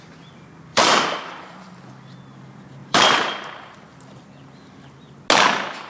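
Three pistol shots, about two and a half seconds apart, each trailing off in a short echo.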